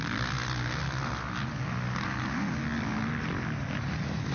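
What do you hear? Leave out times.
Several 450cc four-stroke motocross bikes running hard on the track, engines revving up and down as they accelerate, brake and change gear.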